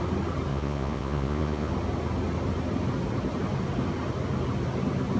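Steady low background hum with a faint hiss, no speech.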